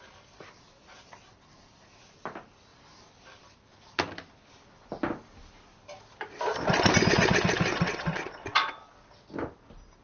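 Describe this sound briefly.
1941 Briggs & Stratton Charger single-cylinder engine being rope-started.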